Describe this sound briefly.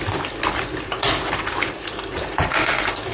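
A hand mixing chicken pieces into a wet tomato-and-herb marinade in a steel pot: irregular wet squelches and soft knocks against the pot.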